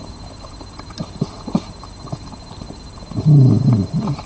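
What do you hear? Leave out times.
Red fox eating dry kibble from a plate: irregular crunching and chewing clicks.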